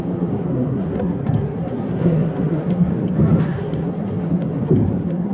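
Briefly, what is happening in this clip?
Steady road noise inside a car moving at highway speed: a low rumble of tyres and engine, with scattered light ticks and rattles.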